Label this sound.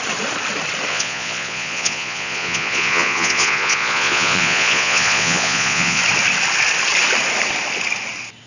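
songbird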